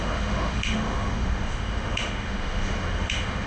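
Sharp single clicks, about one a second but unevenly spaced, over a steady low rumble.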